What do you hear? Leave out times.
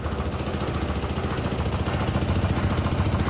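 Camec 3 kg compact top-loading washing machine running, a steady motor hum with a fast low churning pulse, at what is about as loud as it gets.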